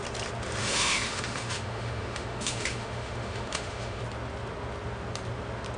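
Plastic packing strap being pulled and threaded through a woven strap knot: a rasping slide about half a second in, then a few light plastic clicks and ticks, over a steady low hum in the background.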